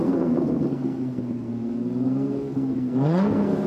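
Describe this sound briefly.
Car engine accelerating.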